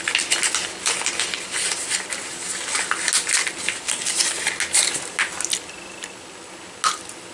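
Wrapper of a small chocolate crinkling as it is unwrapped by hand, many quick crackles for about six seconds. A single sharp click follows about a second later.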